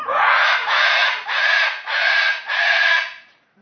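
Cockatoo screeching: about five loud, harsh screeches in quick succession, each about half a second long, then it stops.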